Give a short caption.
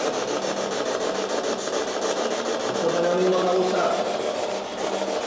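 Steady raspy static.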